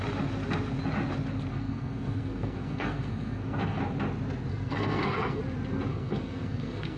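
Lonking hydraulic excavator's diesel engine running steadily as it digs at a rock face, with irregular clanks and scrapes of the bucket on rock, the loudest about five seconds in.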